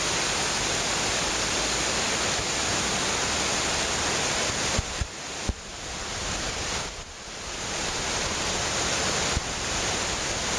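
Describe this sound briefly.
Mountain torrent rushing over rocks: a steady, loud wash of white water.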